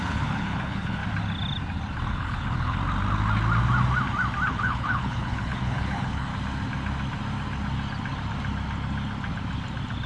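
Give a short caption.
Kubota farm tractor's diesel engine working under load as it pulls a trailer loaded with sacks of rice.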